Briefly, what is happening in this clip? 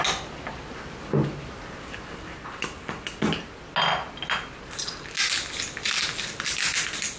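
A few sharp clinks and taps on a glass mixing bowl as sugar is tipped in from a wooden spoon.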